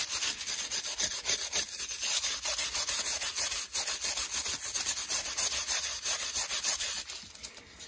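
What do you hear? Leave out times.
Brass wire brush scrubbing a wet steel combination-square rule.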